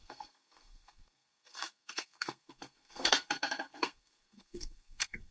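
Scattered light clicks and rustling as an HP Compaq dc7800 ultra-slim desktop PC is handled and its power cord plugged in, with a denser patch of handling noise partway through and a few soft knocks near the end.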